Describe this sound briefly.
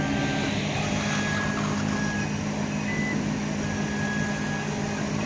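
CO2 laser cutting and engraving machine running while it engraves: a steady hum and rush of machine noise, with short high-pitched whines now and then.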